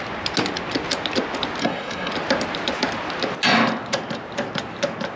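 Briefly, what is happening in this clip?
Ratchet wrench clicking in short quick runs as a riding mower's front wheel is being taken off, with four louder metallic scrapes and clatters in between.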